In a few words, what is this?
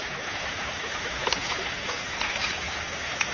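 insects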